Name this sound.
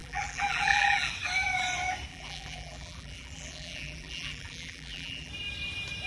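rooster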